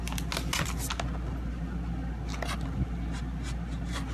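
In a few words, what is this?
rubbing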